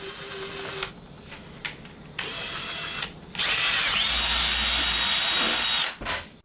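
Cordless drill drilling through the plastic back of a TV remote: a short whine of the motor, then a longer, louder run at speed that stops suddenly.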